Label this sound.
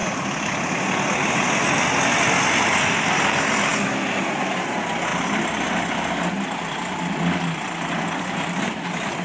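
truck engine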